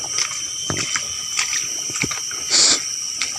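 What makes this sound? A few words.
footsteps in water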